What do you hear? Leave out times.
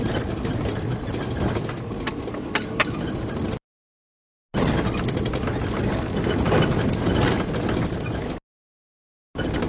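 Truck driving on a rough dirt road, heard from inside the cab: engine and road noise with scattered rattles and ticks.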